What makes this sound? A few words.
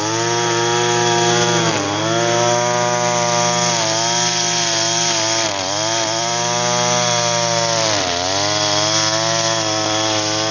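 string trimmer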